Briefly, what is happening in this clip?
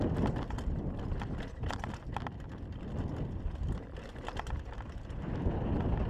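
Downhill mountain bike descending a rocky dirt trail: tyres crunching over gravel and stones and the bike rattling, with rushing wind on the microphone.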